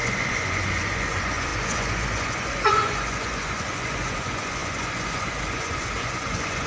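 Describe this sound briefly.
Heavy diesel trucks running in a yard, a low steady engine rumble.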